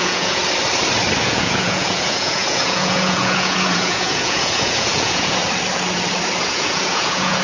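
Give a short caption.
CNC 6040 router milling a round hole in aluminium plate with a small end mill: a steady hissing machine noise.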